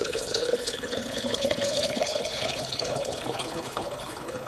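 Watermelon juice poured in a steady stream from a plastic juice jug into a glass mason jar, the pitch of the filling rising as the jar fills.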